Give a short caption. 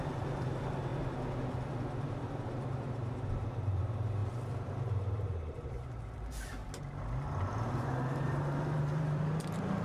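Detroit Diesel 6-71 two-stroke diesel in a Seagrave fire engine, heard from inside the cab while driving: the engine pitch falls as the truck eases off, with two brief clicks.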